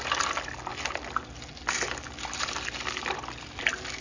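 Silicone spatula stirring bow-tie pasta into a creamy, watery sauce in a slow cooker: irregular wet sloshing and squelching, with a couple of louder strokes.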